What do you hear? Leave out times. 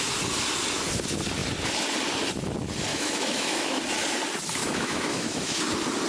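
Wind buffeting the microphone and the scraping hiss of a rider sliding fast over packed snow, steady and loud, with low rumbling gusts that come and go.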